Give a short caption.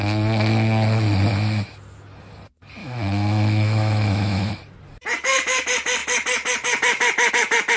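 A puppy snoring.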